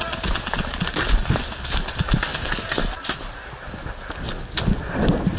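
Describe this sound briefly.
Rapid footsteps of a player running across dry pine-needle ground, with voices shouting in the background.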